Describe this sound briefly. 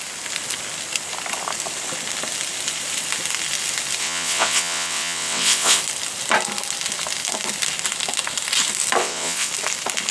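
Chopped tomato, pepper and onion sizzling in a frying pan on a wood-burning stove.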